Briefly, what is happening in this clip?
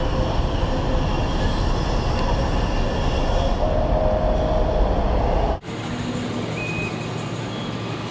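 Steady, deep outdoor rumble of wind buffeting an action camera's microphone high on the outside of a tower.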